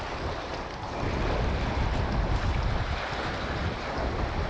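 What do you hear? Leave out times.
Wind buffeting the microphone, with sea surf washing against shore rocks underneath.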